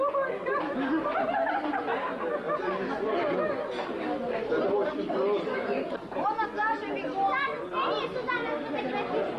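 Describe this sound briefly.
Many people talking over one another at once: the steady chatter of a crowded festive table, with no single voice standing out.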